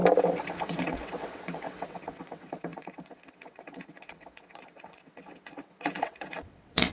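Socket ratchet clicking rapidly while 10 mm nuts on an engine access panel are undone, thinning to sparse, fainter clicks after about a second. A few louder knocks come near the end.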